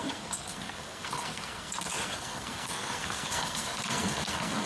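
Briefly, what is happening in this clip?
Club Car golf cart driving while it tows a DR power grader through loose dirt: a steady mechanical rattle with scattered sharp clicks and knocks.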